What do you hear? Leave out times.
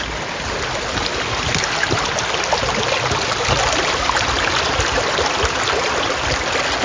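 Small forest creek flowing and trickling as a steady rush of water, with a few footsteps on the dirt trail.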